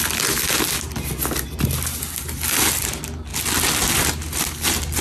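Plastic wrapper being pulled off a product box and crumpled, giving irregular crinkling and rustling with a few louder bursts.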